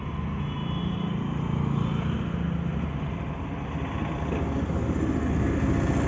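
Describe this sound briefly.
A steady engine drone runs throughout.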